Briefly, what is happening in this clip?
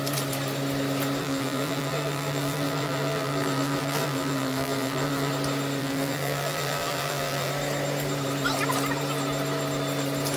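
Bobcat E10 mini excavator's diesel engine running steadily while the hydraulic arm digs. Its pitch dips briefly a few times as the hydraulics take load, with a few faint knocks from the bucket.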